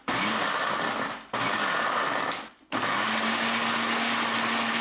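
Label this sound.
blender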